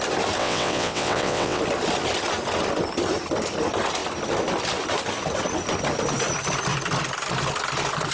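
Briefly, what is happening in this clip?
Front-loading washing machine on a high-speed spin with a heavy unbalanced load, shaking itself to pieces: a continuous loud clatter of banging and rattling, with many sharp knocks as the drum smashes against the broken frame and casing.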